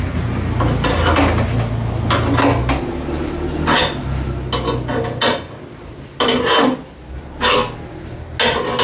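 Steel bar clamps on a clamped wooden panel being handled and adjusted: irregular metallic clicks and clanks, roughly one a second.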